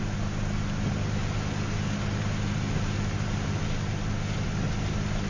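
Pickup truck driving at a steady speed, heard from inside the cab: an even engine hum under constant road and tyre noise.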